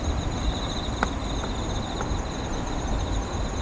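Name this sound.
cricket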